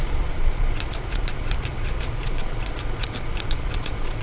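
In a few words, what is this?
scissors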